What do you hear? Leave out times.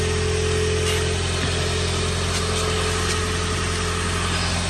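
Car engine idling, a steady low even hum.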